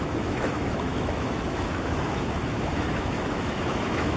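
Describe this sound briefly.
Wind on the microphone and harbour water washing against breakwater rocks as a large container ship passes.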